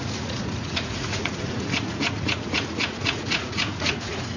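Kitchen knife chopping slices off an unripe green banana onto a wooden cutting board: a couple of single chops, then from about two seconds in a quick even run of about three to four chops a second.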